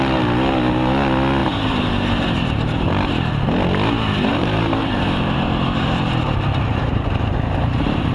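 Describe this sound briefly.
KTM 450 XC quad's single-cylinder four-stroke engine under race throttle, revving up and falling back again and again as the rider accelerates and backs off over the dirt track.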